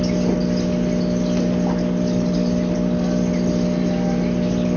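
Steady hum of a small water pump with water trickling underneath, as from a terrarium waterfall or filter.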